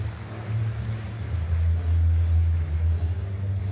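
Steady low rumble with an even hiss over it: arena ambience.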